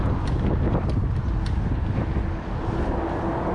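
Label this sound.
wind noise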